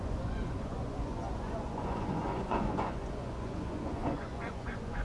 Trakai Historical National Park, Trakai, Lithuania - Ducks